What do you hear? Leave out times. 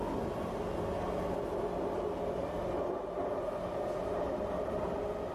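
Running noise heard inside a moving Singapore MRT East West Line train car.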